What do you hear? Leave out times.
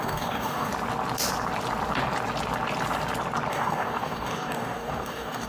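Large pot of pork-hock and jackfruit soup boiling hard, a steady bubbling with fine crackles.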